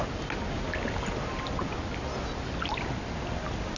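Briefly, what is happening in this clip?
Light splashing and sloshing of water with scattered small clicks and knocks, from handling a carp and slipping it back into the lake.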